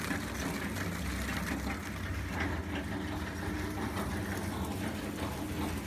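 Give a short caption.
Industrial shredder running.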